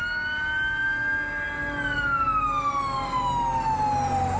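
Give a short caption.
Emergency vehicle sirens wailing as they pass on the road, over the rumble of traffic.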